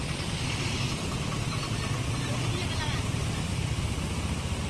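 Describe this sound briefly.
Steady low rumble of outdoor background noise, with faint voices in the distance.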